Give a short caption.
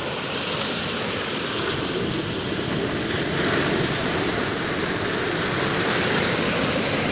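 Large ocean waves breaking on the shore.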